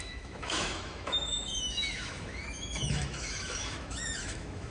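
A door latch clicks sharply, followed by squealing creaks and, about three seconds in, a dull thump as the door shuts.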